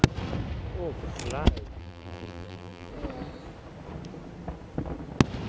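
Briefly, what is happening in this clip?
Fireworks display: aerial shells bursting one after another with sharp bangs and a low rumble between them.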